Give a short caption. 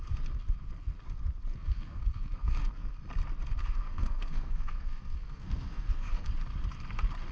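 Wind buffeting the microphone of a camera on a mountain bike riding a dirt trail, with tyre and trail rumble, a steady high hum and a few scattered clicks and rattles.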